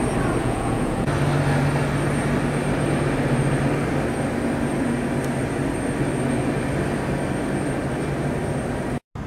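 Turbofan engines of a taxiing Embraer E-Jet airliner: a steady jet rush over a low hum, which firms up about half a second in. The sound cuts out for a moment near the end.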